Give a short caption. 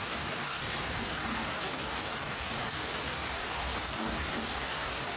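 Heavy rain falling steadily.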